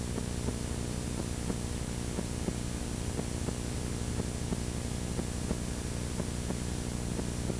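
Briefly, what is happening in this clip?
Steady electrical hum with many overtones under a constant hiss, with faint crackles, and no sound from the field or crowd: the noise floor of an old tape copy's audio track.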